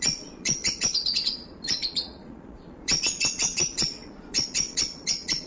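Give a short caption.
Lutino peach-faced lovebirds chirping: sharp, high-pitched chirps in quick clusters, with short pauses between the runs.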